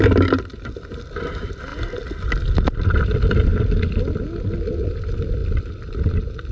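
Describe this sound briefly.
Muffled underwater sound picked up by a camera in its housing.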